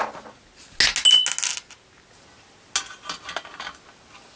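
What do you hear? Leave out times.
Small brass and metal parts clattering.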